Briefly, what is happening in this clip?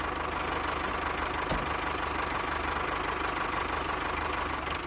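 A tractor engine running steadily.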